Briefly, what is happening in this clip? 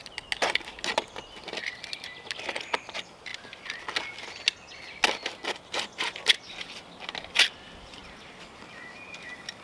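Scattered sharp clicks and crackles of hands handling materials.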